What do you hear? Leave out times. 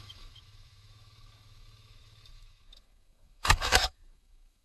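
Small engine of a two-wheel-drive motorcycle running steadily at idle.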